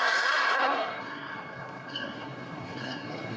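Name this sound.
train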